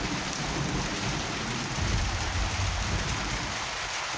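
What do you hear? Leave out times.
Heavy rain falling steadily.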